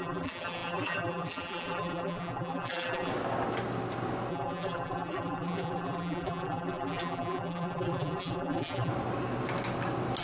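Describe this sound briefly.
Sharp metallic blows of a brass punch on a universal joint's steel axle yoke held in a bench vise, shifting the yoke to open clearance for the retaining clips.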